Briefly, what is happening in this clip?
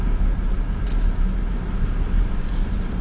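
A car driving along: a steady low rumble of engine and tyre noise.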